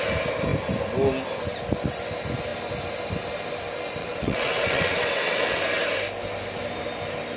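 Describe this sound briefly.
Drive of a radio-controlled model CAT excavator working its arm.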